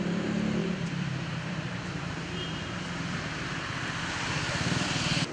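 Motor vehicle engine running with tyre hiss on wet asphalt, the hiss growing louder; the sound cuts off suddenly near the end.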